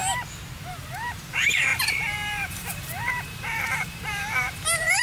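A young macaque calling over and over: short, high, rising-and-falling coo calls about every half second, with a louder, shriller squeal about a third of the way in and another near the end.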